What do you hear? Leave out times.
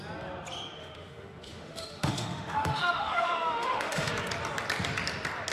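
Indistinct voices of players calling out in a large, echoing gym, with sharp knocks of a volleyball being hit and bouncing on the hardwood floor.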